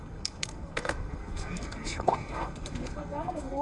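Indistinct voices of people a little way off, with a few sharp clicks and taps in the first second. A wavering voice is clearest near the end.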